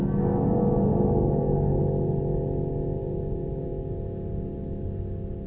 Soundscapes > Other
A homemade elecric aeolian harp set up during a storm in Midlothian Scotland. These are some of the highlights from a 12 hour recording the reflect the violence and strength of the storm we had. The harp was set up on the roof of a shed and bore the brunt of the storm.